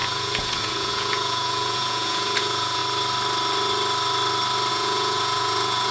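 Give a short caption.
Small electric vacuum pump running steadily, pulling a vacuum through a hose on a plastic vacuum bag over a repaired composite glider wing. A steady hum with a constant whine over it and a regular pulsing.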